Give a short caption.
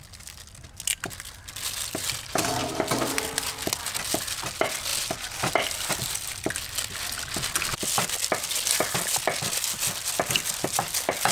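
A hand in a plastic glove squeezing and turning raw chicken pieces coated in flour and beaten egg in a large metal bowl: a continuous, irregular run of wet squishes and crackles, with the plastic glove crinkling.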